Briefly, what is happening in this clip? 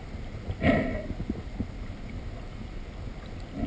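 Underwater sound picked up by a camera held below the surface.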